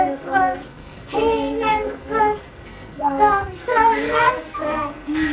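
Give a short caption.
A young boy singing without accompaniment, holding steady notes in short phrases with brief pauses between them.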